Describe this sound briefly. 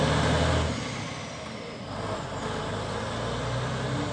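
Diesel engine of an early-1980s ERF heavy recovery truck running and pulling away.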